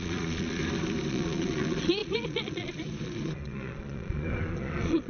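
Splash-pad ground fountain jet spraying water, a steady loud rush of water that stops abruptly about three and a half seconds in. After that, wind rumbles on the microphone.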